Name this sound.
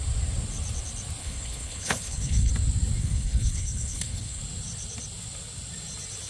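cricket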